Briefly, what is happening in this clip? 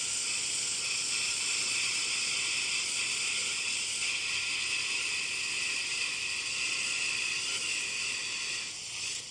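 Air plasma cutter of an NBC 288 multi-process welder cutting steel plate: a loud, steady hiss of the arc and compressed air.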